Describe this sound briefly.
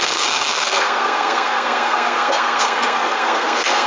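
Wire-feed welder laying short tack and stitch welds on thin sheet-steel rust repair panels.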